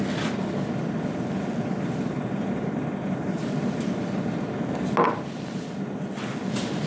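Steady low rumble of classroom room noise, broken about five seconds in by one brief, sharp sound, after which the rumble is a little quieter.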